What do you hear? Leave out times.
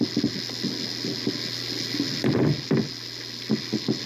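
Playback of a voice recorder lowered about 25 to 30 m down a deep borehole: a steady hum and hiss with irregular knocks and clicks, some in quick clusters. The uploader presents these as sounds coming from an underground tunnel.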